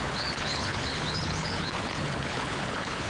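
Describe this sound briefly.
Steady rain falling on surfaces, an even hiss with a few sharper drop taps.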